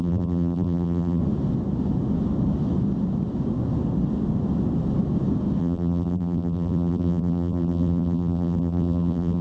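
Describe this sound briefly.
Steady cabin noise of an Airbus A310-325 in flight: an even, low roar of engines and airflow heard from a seat beside the wing.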